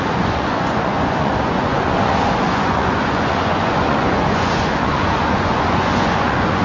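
Steady traffic noise: a constant hiss of cars on wet roads, with no distinct events.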